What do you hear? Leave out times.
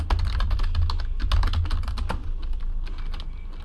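Typing on a computer keyboard, uneven runs of key clicks with short pauses, while a spreadsheet is edited.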